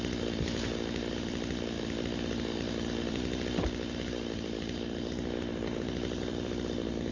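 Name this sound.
chainsaw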